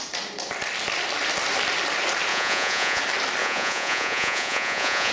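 Theatre audience applauding: the clapping breaks out all at once and holds steady, a dense patter of many hands.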